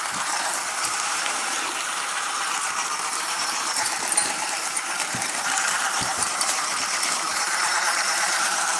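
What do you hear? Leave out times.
Small battery motor of a light-up wobble ball toy whirring steadily as the ball wobbles and rolls, with a few light knocks as a puppy noses and paws at it.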